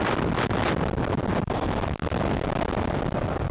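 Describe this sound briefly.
Loud, steady wind rumble on a bicycle-mounted camera's microphone while riding, mixed with road traffic, including a lorry overtaking close by.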